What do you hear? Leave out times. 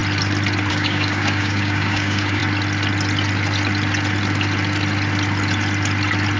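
Aquarium air pump humming steadily while the airstone bubbles in the tank.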